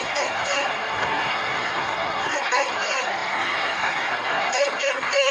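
A horn in an arena crowd sounding three groups of three short blasts, each group about two seconds after the last, over steady crowd noise.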